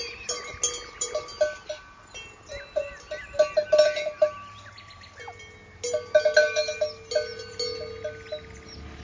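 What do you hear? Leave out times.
Brass cowbells on grazing cows' leather collars clanking unevenly as the cows move their heads to crop grass, each strike ringing on briefly, with a couple of short lulls.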